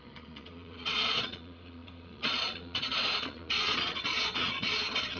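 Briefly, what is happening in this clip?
Crawler excavator's diesel engine running steadily while its steel bucket scrapes and grinds through soil and stones in repeated loud spells.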